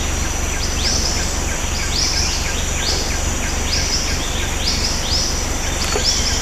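Forest ambience: an unseen creature's short, high, arching chirps repeat about one to two times a second over a steady low rumble.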